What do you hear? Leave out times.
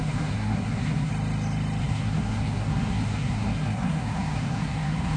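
A building's backup generator engine running steadily with an even low hum, not changing speed.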